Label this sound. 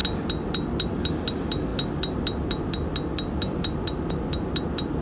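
hammer on anvil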